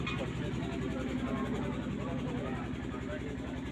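A steady low engine-like drone runs throughout under faint background voices of a crowd, with a short sharp sound right at the start.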